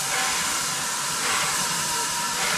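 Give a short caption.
Steam locomotive's whistle blowing, several notes sounding together.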